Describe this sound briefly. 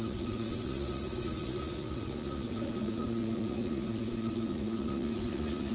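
Hydraulic power unit of a TCM HC81T-630 horizontal scrap metal baler running: a steady mechanical hum with two held low tones and a fainter higher whine.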